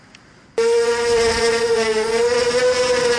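FPV racing quadcopter's brushless motors (EMAX 2204s on 4S) heard through the onboard camera. The motor sound cuts off abruptly, leaving a second or so of faint rustling, then the motors come in suddenly at a steady, high hum with a slight waver in pitch.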